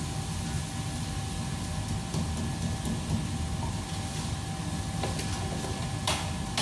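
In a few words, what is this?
kitchen noise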